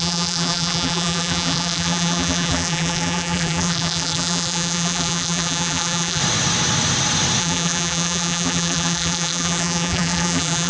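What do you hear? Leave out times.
Hot air rework station blowing with a steady hiss.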